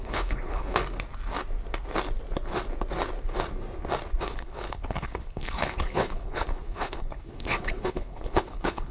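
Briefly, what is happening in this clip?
Close-up chewing of soft, powdery ice coated in matcha powder: a dense, unbroken run of crisp crunches as the mouthful is bitten and ground down.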